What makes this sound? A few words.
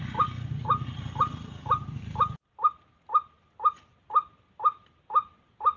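waterhen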